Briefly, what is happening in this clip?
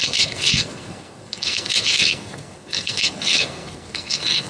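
Fishing line rubbing and sliding through fingers as a uni knot is tied: short, soft, scratchy swishes that come and go irregularly.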